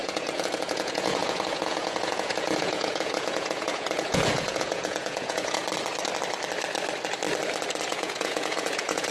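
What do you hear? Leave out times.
Sanseverese-style firework batteria.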